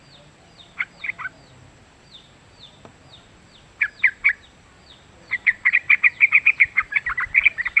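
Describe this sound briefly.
A young yellow-vented bulbul (trucukan) calling in bursts of rapid chattering notes.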